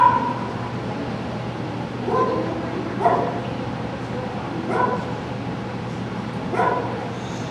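A dog barking and yipping, five short barks a second or two apart, the first the loudest.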